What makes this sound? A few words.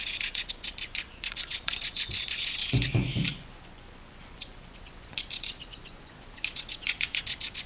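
nestling bird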